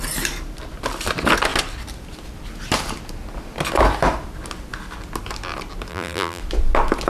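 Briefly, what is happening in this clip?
Plastic packaging crinkling and rustling as a polythene mailer bag and bubble wrap are pulled off by hand.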